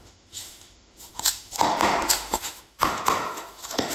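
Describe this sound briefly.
Small plastic slime container being handled and opened: irregular crackling and tearing sounds with several sharp plastic clicks.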